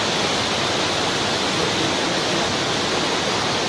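Rain-swollen river in flood pouring over a rocky waterfall: a steady, even rush of water at high force.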